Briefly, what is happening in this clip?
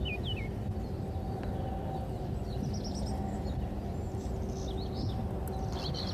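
Outdoor lakeside ambience: a steady low rumble of wind-like noise with small birds chirping and twittering on and off.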